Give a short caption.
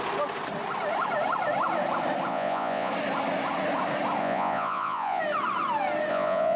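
Fire engine siren as the truck pulls out over engine and road noise.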